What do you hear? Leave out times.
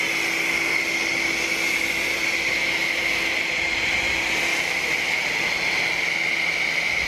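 Foam cannon on a Sun Joe electric pressure washer spraying thick soap foam, a loud, steady hiss of spray.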